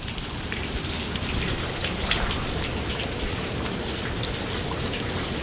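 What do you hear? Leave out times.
Steady rain falling, a dense patter of drops on surfaces.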